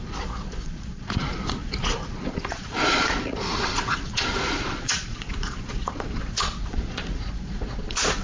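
A person chewing sauce-covered fries close to the microphone: quiet, wet mouth sounds with a few sharp clicks scattered through.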